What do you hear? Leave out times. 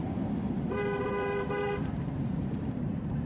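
Road and engine noise inside a moving car.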